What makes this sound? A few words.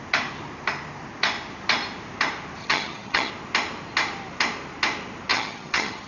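hammer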